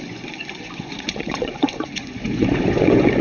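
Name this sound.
scuba regulator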